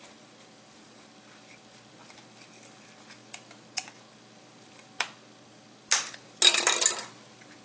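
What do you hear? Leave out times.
Plastic parts of a drone battery's casing being handled with gloved hands on a wooden workbench: a few scattered light clicks.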